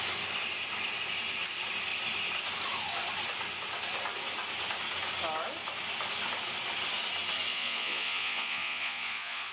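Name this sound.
power tool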